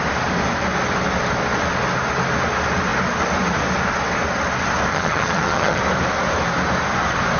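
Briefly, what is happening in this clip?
Motorised corn sheller running steadily under load, its engine and threshing drum making a loud, even mechanical noise as unhusked corn cobs are fed through.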